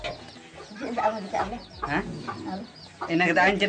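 Chickens clucking: a run of short, separate calls, with loud talking starting near the end.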